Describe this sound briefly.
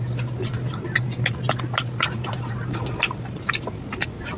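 Chewing a mouthful of fish curry and rice, with many short, soft mouth clicks and smacks throughout, along with fingers picking at fish and gathering rice on a banana leaf.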